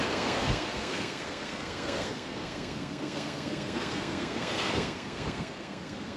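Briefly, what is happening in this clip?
Wind buffeting the microphone over the rush of waves along the hull of a sailing yacht running before a big following swell, the noise rising and falling in surges.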